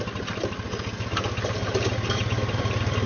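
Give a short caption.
Ride-on scale-model Case steam traction engine running under way.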